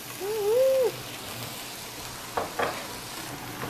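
White wine poured into a hot pan of sautéed shallots, hissing and sizzling as a spatula stirs it in to deglaze the pan. A short wavering hummed voice sounds about a second in.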